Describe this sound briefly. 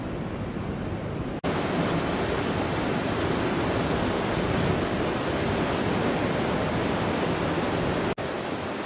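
Steady rushing wind on the open deck of a moored cruise ship, with no gusting rhythm.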